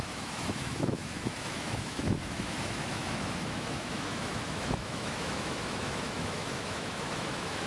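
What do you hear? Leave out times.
Large open-ocean storm swell breaking and surging over rocks below the cliffs, with strong gusty wind buffeting the microphone.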